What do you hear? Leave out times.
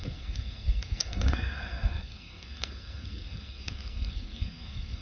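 Close-up eating sounds: charcoal-grilled gizzard shad being torn apart by hand and chewed.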